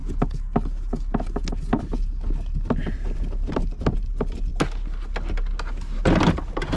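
Irregular clicks and light taps of a screwdriver working the T20 Torx screws out of a Fiat Ducato's plastic lower dashboard panel, with a brief louder rustle of the trim being handled near the end.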